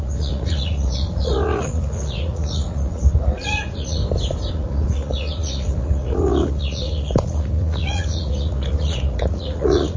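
Cats mewing softly: three short mews, at about one and a half, six and nine and a half seconds in, over the steady twittering of small birds and a low steady hum.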